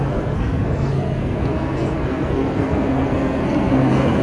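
Three C-130J Super Hercules four-engine turboprop transports flying overhead in formation: a steady, low propeller drone with a constant hum.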